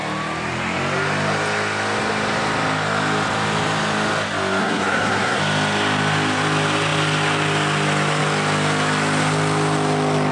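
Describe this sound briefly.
Muscle car doing a burnout: the engine is held at high revs, its note shifting a couple of times, over a wavering tyre squeal and dense hiss.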